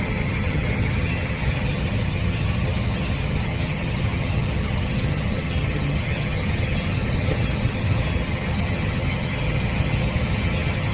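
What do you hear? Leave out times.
OSE AEG diesel railcar idling steadily at a standstill, a constant low engine hum.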